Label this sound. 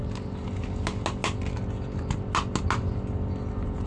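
plastic packaging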